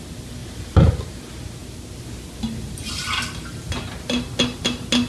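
Hydrogen peroxide poured from a measuring cup into a glass carafe: faint pouring and drips, with one sharp knock about a second in and a run of small ticks and drips near the end.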